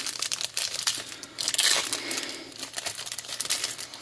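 Plastic wrapper crinkling and tearing as a trading card is worked out of it, a run of small crackles with one louder rustle about two seconds in.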